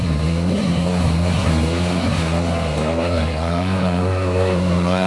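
Side-by-side UTV engine running under load as it works through a muddy creek bed, revs rising and falling in the second half.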